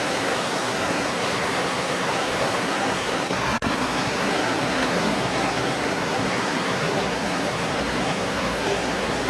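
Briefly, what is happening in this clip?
Steady rushing noise of a shipboard fish-processing line: running water and machinery, with a faint high steady tone.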